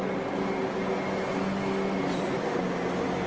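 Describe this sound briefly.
Bobcat skid-steer loader's diesel engine running steadily as the machine drives with a load.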